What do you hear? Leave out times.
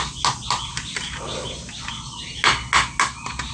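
Plastic toy guns being handled: irregular sharp clicks and clacks of the plastic parts.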